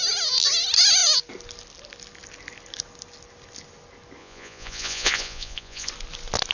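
A short warbling, wavering sound at the start, then a quiet stretch with a faint steady hum. In the last two seconds a hand rubs the plush fur of a teddy bear: a brushing rustle with small crackles.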